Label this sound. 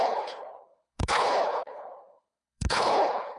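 pistol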